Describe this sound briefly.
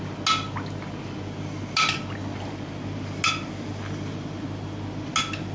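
A metal spoon clinking against a stainless steel pan as liquid fat is spooned out.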